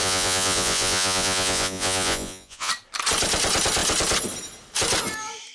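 Machine-gun fire sound: rapid automatic shots, loud, in a long burst of about two seconds followed by three shorter bursts.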